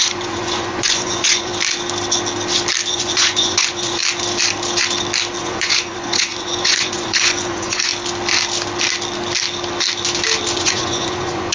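Hand pepper grinder being twisted, grinding black peppercorns in a run of short, crunchy ratcheting clicks, about two a second. A steady low hum runs underneath.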